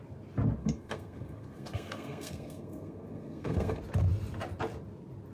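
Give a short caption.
Banpeiyu pomelo being pulled apart by hand, with soft rubbing of peel and segment membrane.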